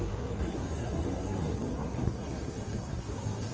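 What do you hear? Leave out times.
Wind buffeting a moving camera's microphone over a steady low rumble of travel, with no distinct motor tone.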